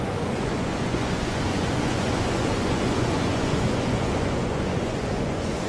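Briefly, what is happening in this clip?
Storm at sea.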